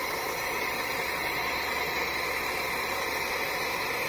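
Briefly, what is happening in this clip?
Handheld gas torch burning with a steady rushing hiss while it heats a copper pipe joint on an air-conditioner compressor for brazing.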